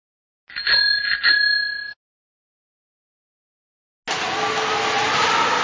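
Bicycle bell rung twice, two bright rings about half a second apart, starting about half a second in. After a gap, about four seconds in, a steady rushing noise with faint tones starts abruptly.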